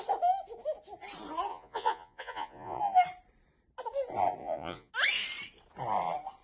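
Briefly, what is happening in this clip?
A one-year-old baby laughing in repeated short bursts, with a few high-pitched squeals, mixed with an adult's playful laughing and voice sounds.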